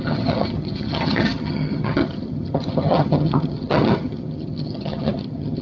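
Handling noise from unpacking a plastic model airliner: irregular rustling and scraping against the box and packaging, with a few sharp taps and knocks, the loudest about three and three and a half seconds in.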